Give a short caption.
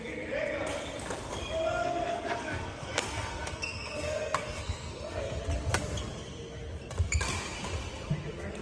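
Badminton rackets striking a shuttlecock in a large echoing sports hall, giving sharp cracks at irregular intervals. Players' voices carry between the hits.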